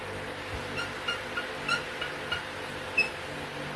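Dry-erase marker squeaking on a whiteboard while handwriting: a series of short high squeaks, one stronger near the end, over a faint room hum.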